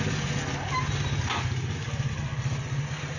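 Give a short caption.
Old stationary diesel engine with a large flywheel running slowly, a steady low rhythmic beat, with a few sharp metallic clicks.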